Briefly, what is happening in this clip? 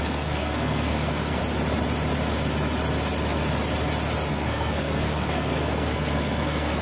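Asphalt mixing plant machinery running: a loud, steady mechanical drone with a strong low hum.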